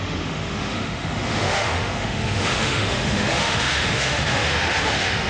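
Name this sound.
jet airliner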